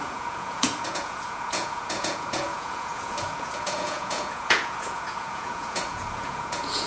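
Mouth sounds of a person chewing a bite of a breadcrumb-coated chicken breast burger: faint, irregular clicks and smacks, the sharpest about four and a half seconds in.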